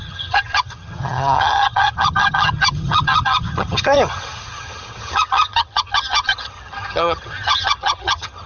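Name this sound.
goose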